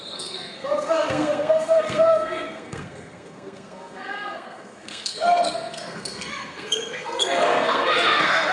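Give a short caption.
Basketball bouncing on a hardwood gym floor during a youth game, with indistinct voices of players and spectators echoing in the large hall.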